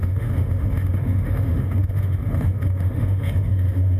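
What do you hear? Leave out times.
Steady low rumble of wind buffeting and road vibration picked up by a seat-post-mounted GoPro while cycling through city traffic, with a constant low drone and no distinct events.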